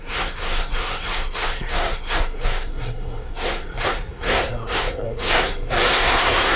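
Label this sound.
spray can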